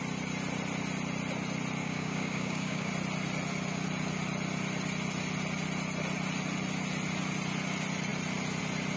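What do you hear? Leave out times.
Engine of the concrete-pouring machinery running steadily at one constant speed, a continuous drone with no change in pitch while concrete is pumped.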